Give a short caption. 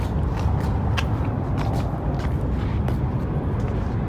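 Outdoor walking ambience: a steady low hum with irregular footsteps and faint indistinct voices.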